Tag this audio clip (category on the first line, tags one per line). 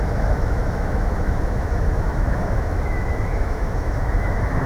Soundscapes > Nature
soundscape
field-recording
natural-soundscape
raspberry-pi